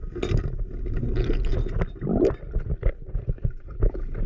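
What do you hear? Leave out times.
Muffled river water sloshing and gurgling right around the microphone of a diver's camera, with frequent knocks and clicks.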